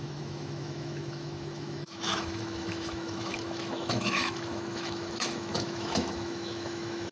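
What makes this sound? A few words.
food preparation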